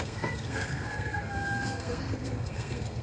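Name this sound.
crumbling cement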